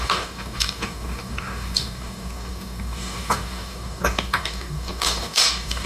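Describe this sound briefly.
Thin plastic water bottle opened, drunk from and handled again.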